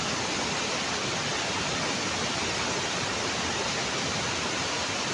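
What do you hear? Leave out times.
Steady rushing of a swollen, muddy mountain river in flash flood, an even, unbroken wash of water noise.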